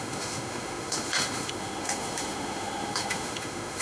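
A sheet of translucent vellum paper being handled and creased by hand, giving a few light crinkles and clicks. The sharpest comes about one and a half seconds in.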